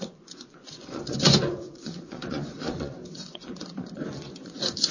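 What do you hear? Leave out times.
Hand-work on the wiring at an air handler's sequencer: needle-nose pliers and wire connectors being handled, giving irregular clicks, taps and rustling with a few sharper knocks.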